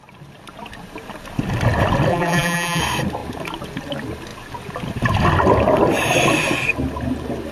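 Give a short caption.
Underwater recording of scuba divers breathing through regulators.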